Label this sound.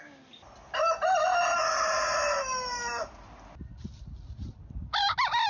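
rooster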